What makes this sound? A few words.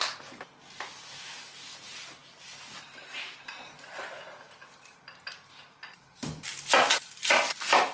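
onion skin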